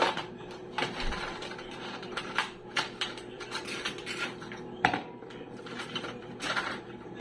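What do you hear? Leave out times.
Ice cubes being pushed out of a silicone ice cube tray and dropping into a drinking glass: a run of clinks and knocks at irregular intervals.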